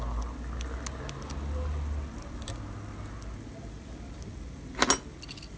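Small metal camera mechanism, the Contarex's removed shutter gear train, handled in the fingers: faint rubbing and light metallic clicks, with one short sharp click about four and a half seconds in.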